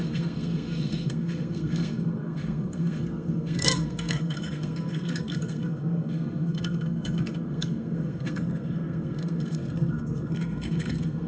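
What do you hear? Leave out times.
Irregular small clicks and clinks of hands working on a cinewhoop drone's frame and plastic prop guards, with small parts tapping against each other, over a steady low hum.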